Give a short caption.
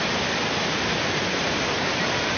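Waterfall: water cascading over broad rock tiers, a steady, unbroken rush.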